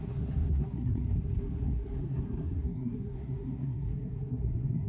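Wind buffeting the microphone in uneven gusts over a low, steady hum.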